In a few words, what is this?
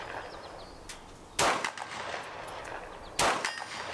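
pistol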